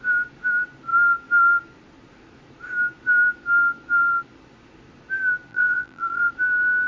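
A man whistling a tune in three short phrases of clipped notes that stay close to one pitch, with a longer held note near the end.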